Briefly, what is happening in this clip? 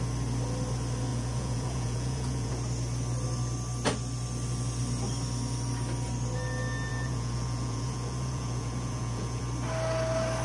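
Steady low electrical machine hum from running equipment.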